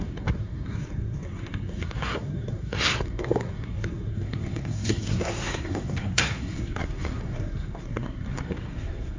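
Soft, scattered swishes and rustles a second or so apart from eyebrow grooming close to the face: a brow brush stroking the hairs and thread work, with a few sharper ticks among them.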